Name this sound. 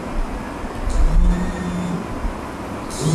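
motorcycle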